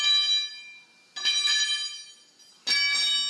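A long 709 alloy-steel shaft, tie-rod bar stock, hitting the concrete floor three times, about a second and a half apart. Each hit rings out like a bell, with several high pitches that fade over about a second.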